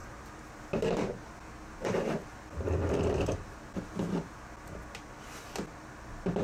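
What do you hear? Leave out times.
Small metal parts, hand tools and a roll of electrical tape being picked up, handled and set down on a plastic folding table.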